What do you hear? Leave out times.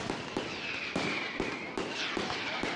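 Aerial fireworks display.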